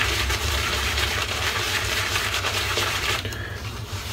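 Damp shaving brush worked into a firm, dry puck of shaving soap in its tub, loading the brush with soap: a steady scratchy, crackling bristle noise that dies away about three seconds in.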